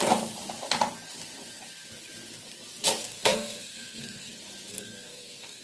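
Aloo paratha sizzling faintly on a hot iron tawa, with a few short knocks and scrapes as it is turned over on the griddle.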